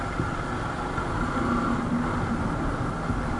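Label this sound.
motorcycle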